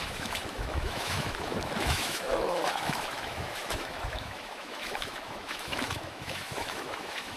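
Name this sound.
wading footsteps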